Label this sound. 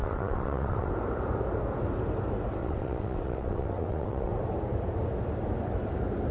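jet airliner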